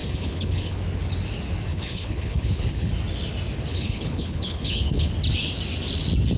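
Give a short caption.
Small birds chirping in quick, scattered calls over a steady low background rumble.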